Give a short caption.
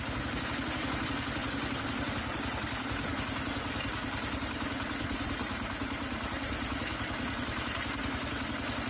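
The single-cylinder diesel engine of a Kentavr MB 1010DE-6 heavy walk-behind tractor running steadily as the tractor drives along, with a rapid, even clatter.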